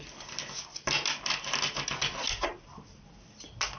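A deck of tarot cards shuffled by hand: a quick run of crisp card clicks for about a second and a half, a lull, then a single click near the end.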